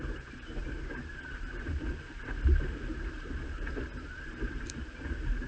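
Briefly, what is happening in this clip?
Water rushing and splashing along the hull of a Shrimper 19 sailing boat under way, with wind blowing on the microphone. The level rises and falls unevenly with the gusts and waves.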